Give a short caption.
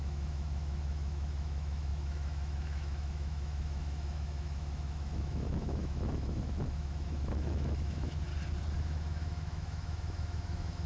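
GE P32AC-DM diesel locomotive's engine running with a steady low drone.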